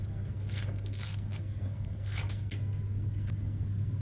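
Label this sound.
hum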